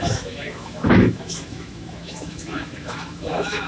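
Background voices of people talking, with one short, loud thump about a second in.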